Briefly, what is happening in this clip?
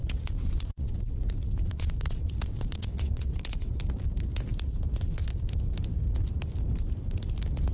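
Wood fire crackling in a fireplace: irregular sharp pops and snaps over a steady low rumble.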